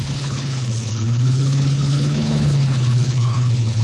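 Car engine running as the car drives along, its pitch climbing a little and then dropping back about two-thirds of the way through.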